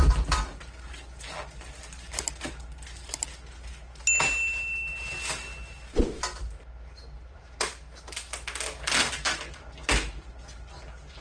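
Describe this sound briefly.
Scattered clicks, knocks and rattles of metal box-spring parts and their packaging being handled.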